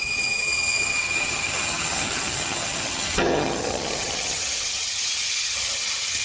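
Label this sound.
coolant jug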